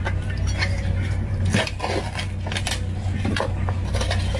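Crisp stacked potato chips and a cardboard chip canister being handled over a ceramic plate: a few separate sharp clatters and clicks, the loudest a single knock about two seconds in.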